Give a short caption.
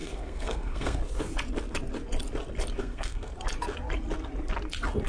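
Close-miked eating sounds: crisp crunching bites and wet, clicking chewing of a crispy fried piece.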